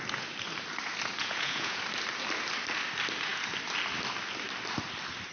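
An audience applauding, with many hands clapping, fading out near the end.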